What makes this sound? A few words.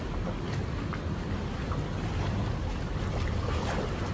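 wading footsteps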